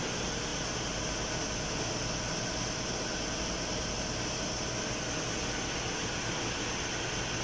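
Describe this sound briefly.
Steady, loud engine-room din of a ship's running Hanshin marine diesel main engine, with the hum and hiss of auxiliary pumps and machinery, unchanging throughout.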